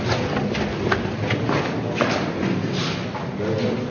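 Footsteps of several people walking on a hard floor, irregular shoe clicks and scuffs, under low murmuring voices.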